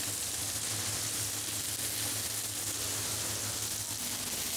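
Beef meatballs (Köttbullar) frying in a pan: a steady, even sizzle.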